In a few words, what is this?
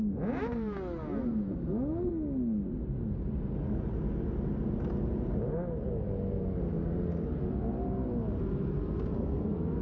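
motorcycle engine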